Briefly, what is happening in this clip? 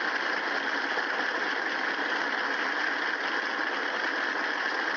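A large crowd applauding in a long, steady ovation.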